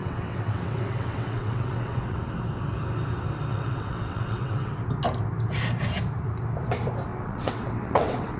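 Steady low background hum with faint short high chirps in the first half, then rustling and a series of sharp clicks from about halfway, the loudest near the end.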